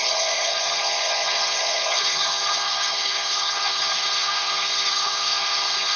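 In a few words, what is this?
blender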